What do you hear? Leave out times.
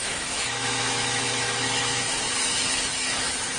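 Electric belt grinder running with a forged steel dagger blank pressed against the belt: a steady grinding hiss over the motor's hum.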